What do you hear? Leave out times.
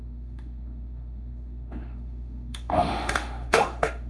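An aluminium soda can tossed into a paper-lined takeout tray.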